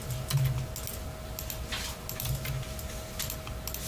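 Typing on a computer keyboard: irregular key clicks, with a couple of dull low knocks, the loudest about half a second in, over a faint steady hum.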